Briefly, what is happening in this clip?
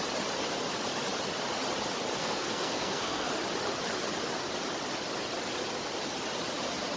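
Swollen, muddy creek in flood after heavy rain, its water rushing and churning through rapids in a steady, unbroken rush.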